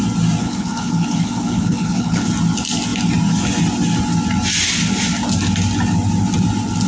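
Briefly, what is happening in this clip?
Small screwdriver scraping and prodding at a cardboard box and its packing tape.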